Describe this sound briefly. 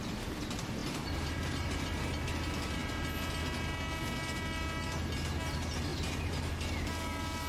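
Toy train running along its track with a steady hum and rattle, and two long train-horn blasts.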